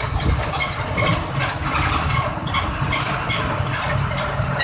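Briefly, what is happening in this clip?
Engine and road noise of a vehicle driving along a highway: a steady low rumble with scattered light rattles and clicks.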